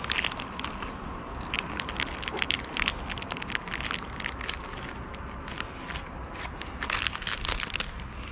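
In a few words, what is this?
dog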